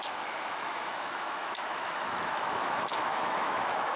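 Steady hiss of road traffic on a multi-lane street, swelling toward the end, with three short sharp clicks spread through it.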